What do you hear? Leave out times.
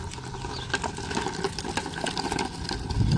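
A harnessed horse walking on dirt while dragging a pair of pole false shafts: irregular light clicks and scuffs of hooves, harness and shaft ends on the ground.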